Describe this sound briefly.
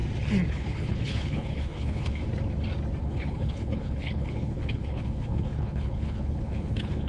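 Biting and chewing a hand-breaded chicken sandwich, with many small mouth clicks, over the steady low hum of the car's air conditioner running.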